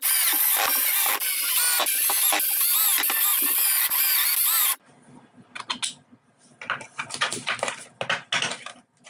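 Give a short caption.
Cordless drill driving screws into a 3D-printed plastic tank hull.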